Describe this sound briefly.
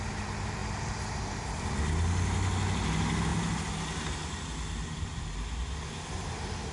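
Semi-trailer dump truck's engine held at raised revs with a steady high hydraulic-pump whine while the tipper bed is hoisted and dumps sand.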